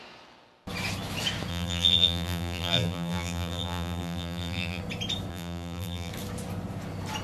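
Small cage birds chirping faintly in short, high chirps, starting about half a second in, over a steady low electrical hum.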